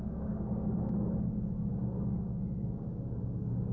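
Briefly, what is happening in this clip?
Helicopter passing over.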